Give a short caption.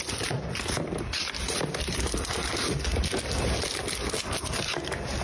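Paper drink cartons and plastic-wrapped snacks being set one by one into a plastic trolley basket: a continuous run of taps, light knocks, scrapes and packaging crinkles.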